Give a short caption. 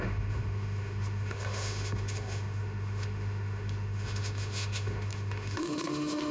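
Handling of an Apple Pencil's cardboard box and paper manuals: small taps, slides and paper rustles.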